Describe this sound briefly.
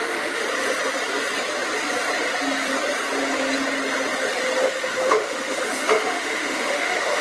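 Several Caterpillar 320-series hydraulic excavators running steadily as they dig, their diesel engines and hydraulics giving a continuous mechanical noise.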